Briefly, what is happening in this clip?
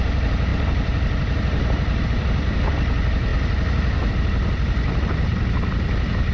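Bagger motorcycle cruising at a steady speed: a continuous engine rumble mixed with heavy wind buffeting on a microphone mounted low by the front wheel.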